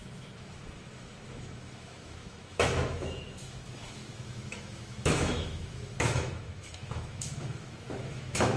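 Butcher's cleaver chopping through raw chicken: five sharp chops, irregularly spaced, the first about three seconds in.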